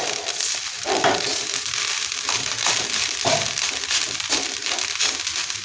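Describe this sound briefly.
Fried rice sizzling and crackling in a wok over a gas flame, a steady fine crackle.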